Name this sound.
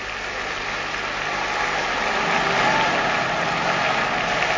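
audience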